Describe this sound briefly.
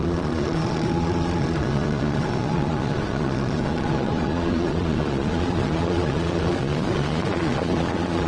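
Piston engine and propeller of a Grumman light single-engine airplane running steadily at low taxi power, a constant droning hum.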